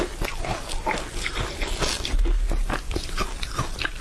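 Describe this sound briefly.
Close-miked eating: biting into and chewing a thick round cake coated in green powder, a dense run of crisp crunches, crackles and mouth sounds.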